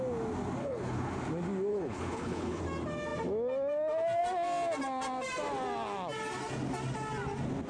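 A tour bus passing close by with its horn sounding for about three seconds in the middle, the tone bending up and then falling away. The running of its engine and the truck behind it is heard underneath.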